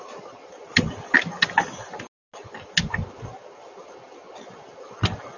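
A handful of sharp, separate clicks, four in quick succession, then one more and another a couple of seconds apart, followed near the end by a few low thuds.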